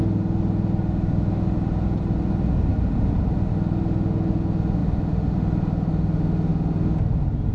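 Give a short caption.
Chevy K10 pickup's engine and road noise heard from inside the cab while driving.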